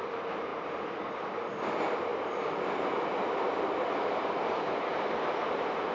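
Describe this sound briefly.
Moscow Metro Ezh3 track-measuring car running through the tunnel, heard from inside the car: a steady rumble of wheels on rail with a held motor tone.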